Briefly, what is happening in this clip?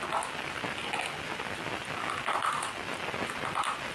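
Water drops falling one at a time at an irregular pace, each a short pitched plip, over a steady faint hiss.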